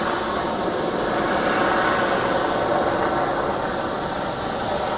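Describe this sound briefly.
Fire engines running steadily as their pumps feed the water streams arcing onto the fire.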